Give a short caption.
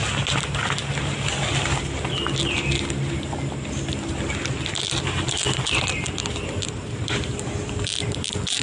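Footsteps and rustling of leaves and branches as someone pushes through dense undergrowth, coming in irregular clusters of crackles, with a few short bird chirps in the background.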